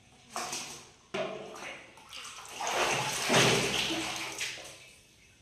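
Bath water splashing and sloshing. Two short splashes come about a half and one seconds in, then a longer, louder stretch of splashing runs from about two and a half to four and a half seconds in.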